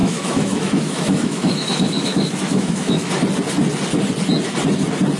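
Samba batucada percussion ensemble playing a fast, steady, dense groove. A short high whistle sounds about one and a half seconds in.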